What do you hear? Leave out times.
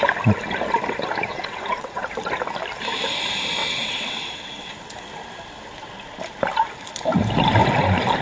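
Scuba diver breathing through a regulator underwater, in a slow cycle: a short hissing inhale.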